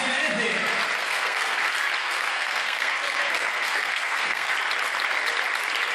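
Audience applauding steadily, a dense even clapping throughout, with some voices heard in the first second.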